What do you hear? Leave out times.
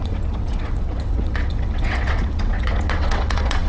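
Two kittens crunching dry kibble from a plastic bowl.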